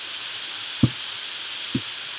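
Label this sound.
computer mouse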